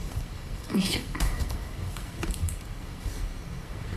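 A short murmured vocal sound about a second in, then a few faint, scattered clicks and taps.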